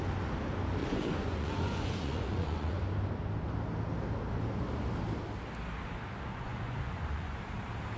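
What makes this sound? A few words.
traffic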